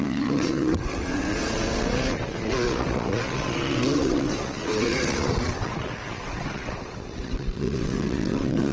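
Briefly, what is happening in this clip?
Motocross dirt bike engine revving up and falling back over and over as it is ridden hard around a dirt track, with rough wind noise on the helmet-camera microphone.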